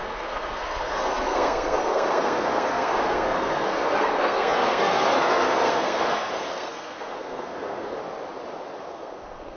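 Ocean surf breaking and washing onto a sandy beach: a steady rush of waves that swells to its loudest around halfway through, then gradually fades away.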